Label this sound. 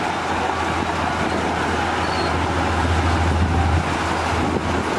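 heavy machinery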